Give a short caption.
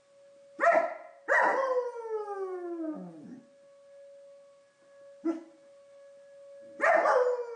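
German shepherd howling at a storm warning siren.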